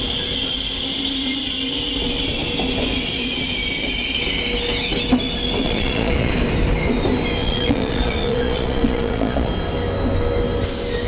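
Regional passenger train coaches rolling slowly along the platform as the train brakes to a stop, with a steady squeal from the brakes and wheels over the rumble of the running gear.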